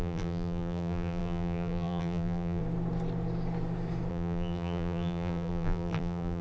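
Silicone spatula lightly scraping and clicking against a glass bowl and a foil pan while cream cheese frosting is spread over cinnamon rolls, with one sharper click about five and a half seconds in, over a steady low hum.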